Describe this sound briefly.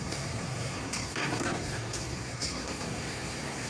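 Spatula stirring onions and spices frying in oil in a metal kadai: a steady sizzle with irregular scrapes and taps of the spatula against the pan.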